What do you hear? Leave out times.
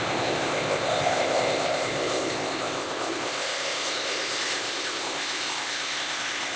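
Ford 9600 tractor's six-cylinder diesel engine running hard under full load as it drags the weight-transfer sled, loud and steady.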